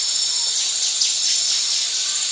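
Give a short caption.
Tropical rainforest insects buzzing in a steady high-pitched chorus, with a few short chirps.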